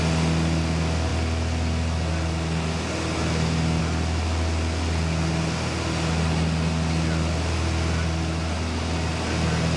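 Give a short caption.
Aircraft engine droning steadily, heard from on board.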